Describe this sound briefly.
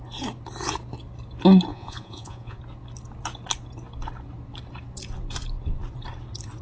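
A person chewing and eating spoonfuls of gumbo with rice: wet mouth sounds and scattered short clicks and smacks, over a steady low hum.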